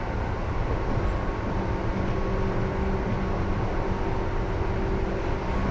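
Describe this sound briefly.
Tobu 10030 series electric train running, heard from inside the car: a steady rumble of wheels on rails with a motor and gear whine that rises slowly in pitch as the train gathers speed.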